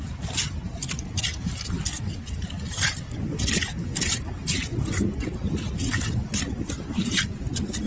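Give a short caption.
Short-handled clam rake scraping and clicking through shelly mud as manila clams are dug out of a tidal mudflat, with many irregular sharp scrapes and shell clicks. A steady low rumble runs underneath.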